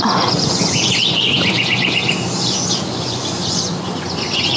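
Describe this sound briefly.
Rapid, trilling series of high calls from a small wild animal, in two bouts.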